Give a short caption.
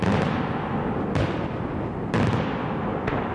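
Daylight fireworks show.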